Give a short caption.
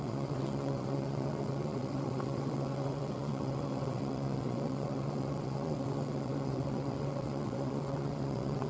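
Steady hum of a standing ED4M electric train's onboard machinery.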